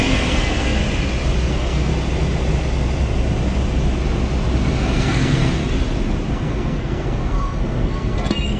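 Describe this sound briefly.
Steady low rumble of a car's engine and tyres heard from inside the cabin while driving in town traffic.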